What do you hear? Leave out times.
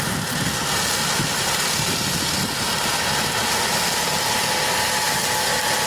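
Bobcat compact track loader's diesel engine running under load while its hydraulic rotary brush cutter spins, shredding tall grass and weeds.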